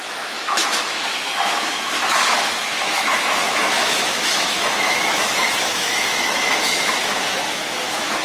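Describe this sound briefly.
Cairo Metro train running on the rails.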